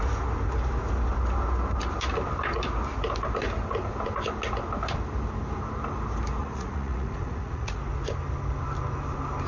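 Small plastic clicks and taps from handling an Aneng 681 multimeter and pushing test-lead plugs into its input jacks: a quick run of clicks a couple of seconds in, then a few scattered ones later, over a low steady hum.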